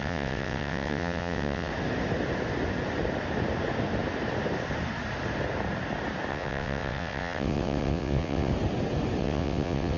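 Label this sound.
ocean surf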